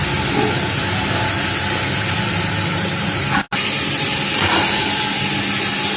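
Sliced onions frying in oil in a metal pot, a steady, even sizzle. It drops out for an instant a little past halfway and then carries on, with one light knock about a second later.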